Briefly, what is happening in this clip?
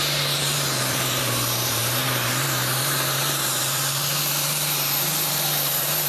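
International Harvester tractor's diesel engine at full throttle pulling a weight-transfer sled.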